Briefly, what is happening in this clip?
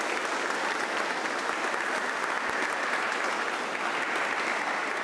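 Crowd applauding: steady, dense clapping from many hands.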